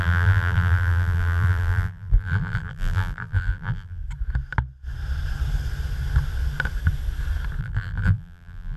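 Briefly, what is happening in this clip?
Wind rushing over an action camera and skis running on snow, in loud stretches broken by quieter gaps dotted with sharp clicks and knocks.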